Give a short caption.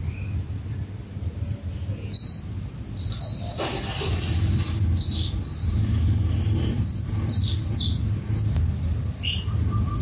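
Small birds chirping in short quick series, over a steady high-pitched whine and a low background rumble.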